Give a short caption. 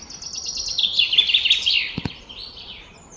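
High-pitched animal calls outdoors.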